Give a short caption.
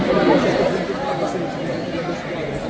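Overlapping chatter of many voices, children's among them, with no one voice standing out, in a large sports hall.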